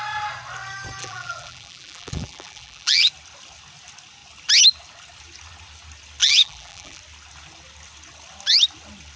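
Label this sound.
canary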